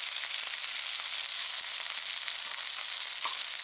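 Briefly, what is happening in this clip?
Breaded chicken breast cutlets sizzling steadily as they shallow-fry in oil over medium-low heat.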